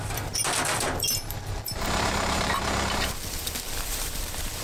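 Kubota compact tractor's engine idling steadily; from about two seconds in to about three it grows stronger and deeper, and a short burst of hiss comes about a second in.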